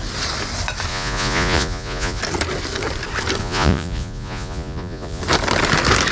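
Thin plastic bags and paper wrapping rustling and crinkling as items are packed into a shopping bag, with a sharp click about half a second in and a thump about three and a half seconds in; the crinkling grows louder near the end.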